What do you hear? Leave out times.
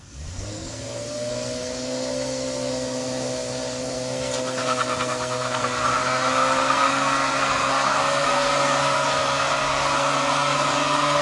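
Fifth-generation Chevrolet Camaro doing a burnout.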